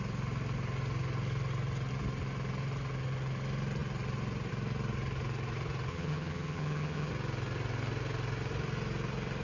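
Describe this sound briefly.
Single-cylinder engine of a two-wheel walking tractor (patpat) running steadily as it pulls a trailer loaded with hay bales.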